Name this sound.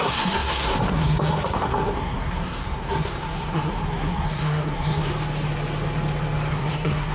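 car engine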